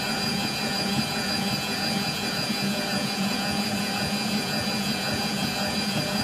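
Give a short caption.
Electric stand mixer running steadily, its dough hook kneading a wet focaccia dough in a steel bowl; a constant motor hum with a high whine over it, played back at double speed.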